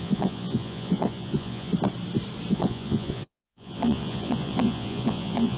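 Recorded heart sounds: an atrial gallop, with an extra S4 sound just before each S1, beating at about 75 a minute. It cuts off at about three and a half seconds, and after a short silence a second recording begins, a split S2 heard as closely paired clicks. Steady hiss runs under both.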